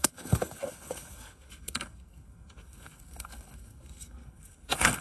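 Handling noise of picking eggplants off the plant: rustling of leaves and stems and sharp clicks, with a louder handling noise near the end.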